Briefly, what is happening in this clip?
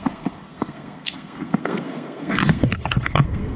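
Scattered clicks and taps of hands working an Abu Garcia Silver Max baitcasting reel.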